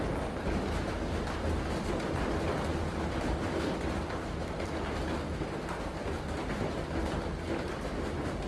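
Hailstorm: hail and heavy rain pelting down in a dense, steady hiss, with countless sharp hits of hailstones striking the ground and surfaces.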